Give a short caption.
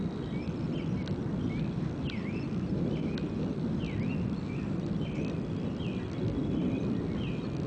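Continuous low rumble of distant thunder during a thunderstorm.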